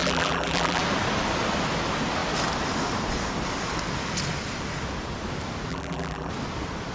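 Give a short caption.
Fast, clear stream rushing over rocks in a stone-walled channel, a steady rush of water.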